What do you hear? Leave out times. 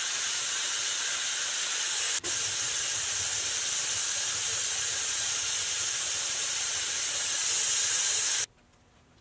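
Steady compressed-air hiss of a powder coating gun spraying red powder onto hanging parts.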